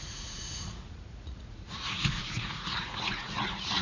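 Granulated sugar poured from a bowl into a saucepan of liquid cocoa mixture, a steady hiss that stops about a second in. From about two seconds in, a silicone spatula stirs the still-undissolved sugar into the mixture with a crackling scrape and small clicks.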